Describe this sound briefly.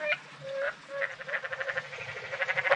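A frog calling.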